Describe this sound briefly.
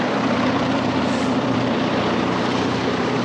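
Three non-turbocharged EMD GP38-2 diesel locomotives with 16-cylinder EMD 645 engines working flat out in run eight up a stiff grade, screaming, with a steady low drone.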